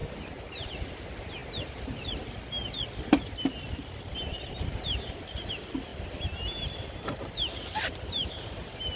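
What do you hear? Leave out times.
Many small birds chirping, short quick high calls repeated throughout, over a steady low rumble.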